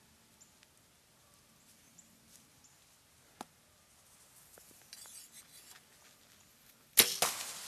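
A bow shot at a doe at close range, about seven seconds in: one sharp crack of the string release and the arrow hitting, followed by the deer bolting away through dry leaves for a couple of seconds.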